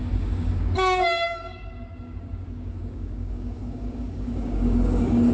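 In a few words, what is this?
freight train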